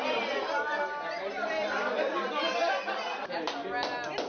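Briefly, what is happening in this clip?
A room of people chattering over one another.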